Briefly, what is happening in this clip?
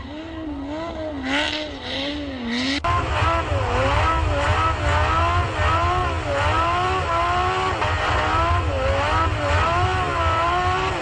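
Lamborghini Gallardo's V10 engine revving up and down over and over while the car drifts, with bursts of tyre squeal and sliding.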